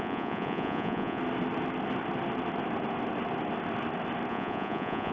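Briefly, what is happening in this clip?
Motorcycle riding at track speed: a loud, steady rush of wind noise with the engine's hum underneath.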